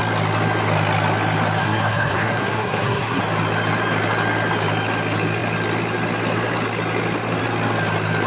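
Tractor engine running steadily under load as it pulls a disc harrow through grass and soil, a constant low drone over a broad mechanical rumble.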